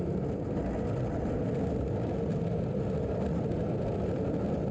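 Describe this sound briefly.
Skateboard wheels rolling over asphalt.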